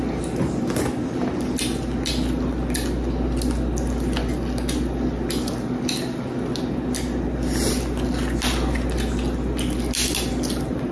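Close-up eating of shrimp and seafood: scattered sharp clicks and crackles of handling and chewing. The loudest pair comes about ten seconds in, over a low steady hum.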